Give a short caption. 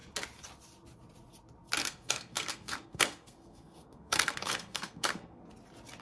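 Tarot cards being shuffled by hand.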